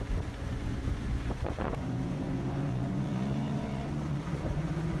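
Car engine droning at a steady cruise, with road rumble and wind buffeting the microphone inside a moving car. From about two seconds in, the engine settles into a steady hum of several even tones.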